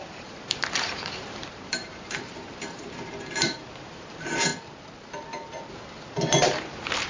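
Irregular metallic clinks and knocks as an aluminium dowelling jig and its parts are handled and set down on a wooden bench. The sharpest ones ring briefly, and the loudest cluster comes near the end.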